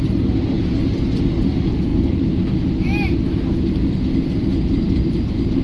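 Steady low rumble of cabin noise inside a Boeing 777-300ER on the ground after landing, from its GE90 engines and the rolling airframe. A brief high tone, rising then falling, cuts in about three seconds in.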